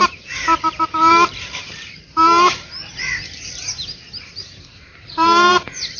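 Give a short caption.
Snake charmer's been (double-reed gourd pipe) blown in short, separate blasts after the tune stops.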